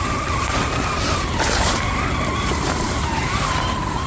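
Electric drive motor and gearbox of an Absima Sherpa RC scale crawler whining while driving through grass, the pitch wavering slightly with the throttle. A few sharp clicks come in the first second, and a brief rustling hiss about two seconds in.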